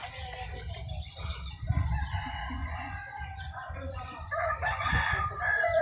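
A rooster crowing: one long crow from about four and a half seconds in, sliding down at the end, with fainter calls before it and a low rumble underneath.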